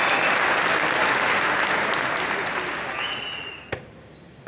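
Audience applauding, the clapping dying away over about four seconds. A single sharp click and then a short low thump come near the end.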